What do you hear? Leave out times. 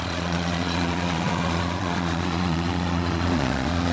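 Sonalika DI-50 RX tractor's diesel engine running steadily under load as it works through a flooded, muddy paddy field.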